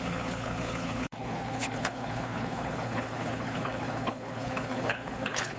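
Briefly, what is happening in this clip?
Komatsu PC75UU-2 mini excavator's four-cylinder diesel engine running steadily while the boom, arm and bucket are worked.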